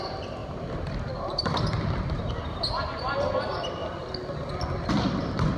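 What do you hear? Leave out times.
Volleyball being struck in a rally.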